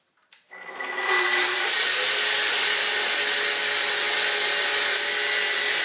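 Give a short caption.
Festool TS55 plunge-cut track saw starting up and running with a dust extractor pulling through its hose, cutting a lacquered panel along the guide rail, run backwards at a very slight depth for a chip-free cut.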